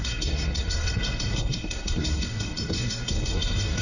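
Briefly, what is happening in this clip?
Freight train of loaded centerbeam lumber flatcars rolling past, wheels clacking and knocking over the rails with a steady rumble. A steady high ringing tone sits over it throughout.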